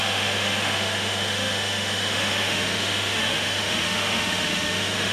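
Steady hum of a diesel multiple unit standing at the platform with its engines idling, holding an even low drone.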